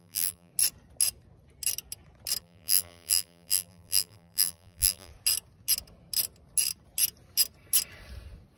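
Ratchet wrench clicking in quick, even strokes, about two or three clicks a second, as a short brake caliper bolt is backed out. The clicking stops about seven and a half seconds in, followed by a faint rustle.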